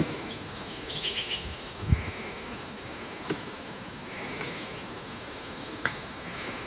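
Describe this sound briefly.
Steady high-pitched drone of a daytime insect chorus.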